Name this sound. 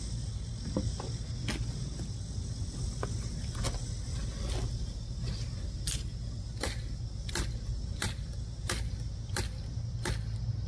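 knife on wood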